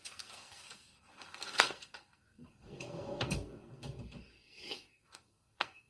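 Handling noises: a paper sandwich wrap sheet rustling as it is laid on a stone cooling slab and smoothed by hand. A sharp click comes about one and a half seconds in, and a dull knock comes around the middle.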